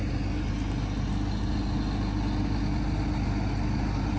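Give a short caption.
Caterpillar excavator's diesel engine running steadily, a low even drone with no revving.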